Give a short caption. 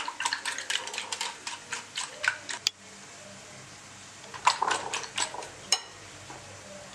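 Coil whisk beating eggs in a ceramic bowl.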